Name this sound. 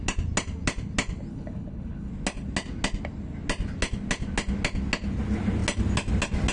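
metal tapping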